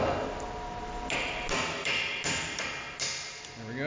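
Ball-peen hammer striking steel wedges driven between a Jacobs drill chuck and its arbor to force the stubborn arbor out. About seven sharp blows come over three seconds, each with a short metallic ring.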